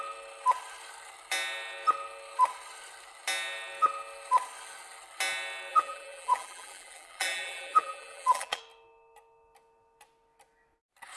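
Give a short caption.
Cuckoo clock calling.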